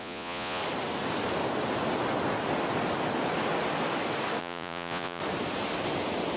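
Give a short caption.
Small waves breaking and washing up onto a sandy beach.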